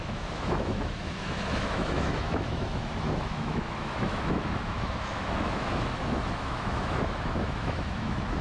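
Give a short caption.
Downtown street traffic: cars driving through an intersection, a steady rumble of engines and tyres.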